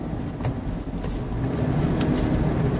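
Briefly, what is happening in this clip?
Cabin sound of a 2015 Toyota 4Runner on the move.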